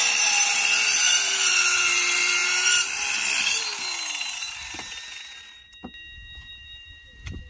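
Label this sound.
power saw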